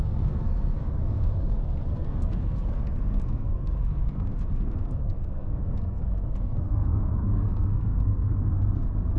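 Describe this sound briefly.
A car driving along a rough dirt road, heard from inside the cabin: a steady low rumble of the engine and tyres, with faint scattered ticks.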